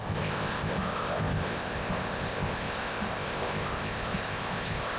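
Steady rushing of pumped water pouring over an artificial standing wave in a surf pool.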